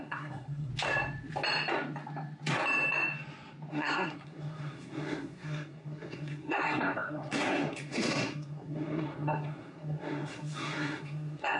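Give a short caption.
Metal weight plates on a single dumbbell clinking and rattling as it is swung up and lowered in repeated reps.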